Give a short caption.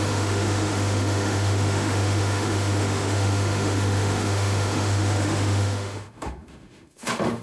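Electric blower running steadily, a rush of air over a low mains hum, blowing through a grate to air-quench red-hot stainless steel knife blades.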